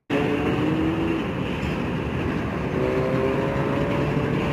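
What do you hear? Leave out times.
Diesel freight locomotives passing close by, with steady engine and rail noise.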